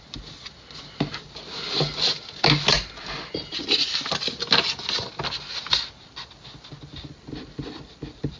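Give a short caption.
Paper handling: a sticker sheet and planner pages rustling and sliding on a wooden desk, in uneven bursts.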